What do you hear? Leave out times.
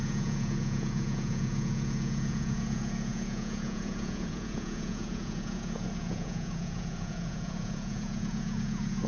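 Engine of a modified off-road 4x4 idling steadily close by.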